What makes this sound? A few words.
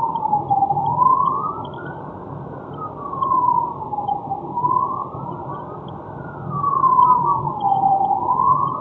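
siren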